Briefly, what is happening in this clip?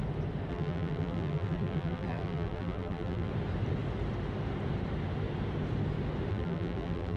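Ships' engines droning steadily as a low hum, under a faint wash of noise.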